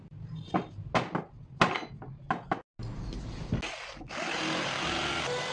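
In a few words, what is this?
woodworking tools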